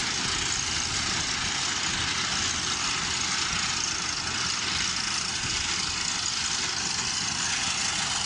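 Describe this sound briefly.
Tractor engine running while it drives a front-mounted reaper through standing wheat: a steady, dense mechanical din with an engine hum beneath.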